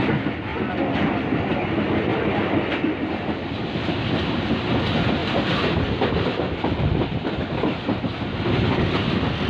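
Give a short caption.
Passenger train coach running at speed, heard from its open doorway: a steady, loud noise of wheels on the track.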